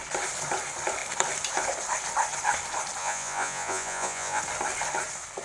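A wooden spatula stirring thick, nearly done amla halwa in a non-stick pan, with many short, irregular scrapes and squelches and a faint steady hiss underneath.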